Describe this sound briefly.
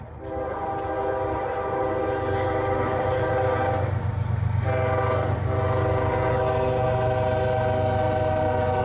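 Union Pacific diesel freight locomotives sounding a multi-note air horn in three blasts.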